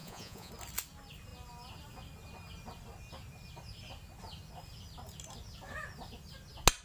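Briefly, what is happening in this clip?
A small hammer striking the back of a machete blade to drive it down and split a thick woody stem cutting lengthwise.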